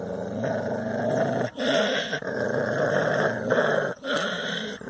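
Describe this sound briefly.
Dog growling in long, sustained stretches.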